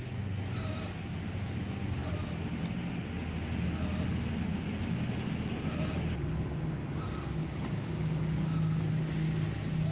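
A bird calling twice, each call a quick run of about five high, falling chirps, one near the start and one near the end, over a steady low hum.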